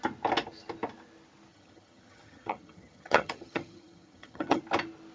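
Steel gearbox shafts and gears of a Honda 400/4 engine clicking and knocking against each other and the aluminium crankcase as they are worked into place. There are a handful of sharp clicks, with the loudest a little after halfway.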